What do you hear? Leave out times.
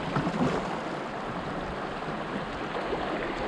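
Shallow creek riffle water rushing and splashing around a kayak as it drifts through, with a few low thumps along the way.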